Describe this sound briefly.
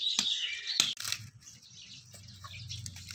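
Small birds chirping, with several sharp knocks of a machete chopping into a coconut husk.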